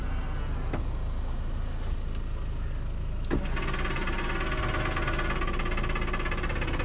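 Mini Cooper's power-folding door mirror motor whirring steadily as the mirror folds in, starting with a click about three and a half seconds in, over the low hum of the idling engine. A faint click comes about half a second in.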